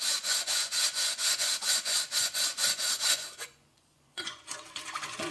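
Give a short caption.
Wet medium-grit sandpaper rubbed back and forth over the cut rim of a glass bottle, smoothing the sharp edge.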